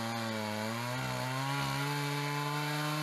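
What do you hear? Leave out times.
Stihl 660 two-stroke chainsaw running at full throttle while ripping lengthwise through a log on a chainsaw mill.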